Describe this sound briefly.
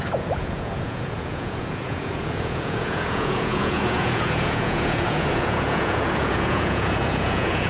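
Steady background noise, a low rumble and hiss, with a constant thin high-pitched whine over it.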